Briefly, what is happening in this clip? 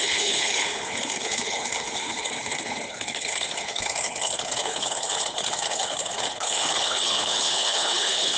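Loud engine revving.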